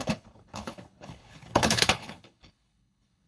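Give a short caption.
Plastic side cover of an HP ENVY 5660 printer being pushed off its clips and lifted away: a string of plastic clicks and knocks, with several short scraping rattles.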